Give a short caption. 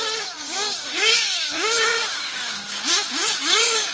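Radio-controlled off-road buggy's small engine revving up and down as it is driven around a dirt track.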